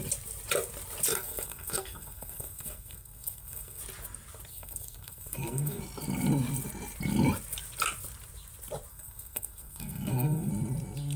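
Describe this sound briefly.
A sow and her piglets vocalizing: a busy run of short grunting sounds.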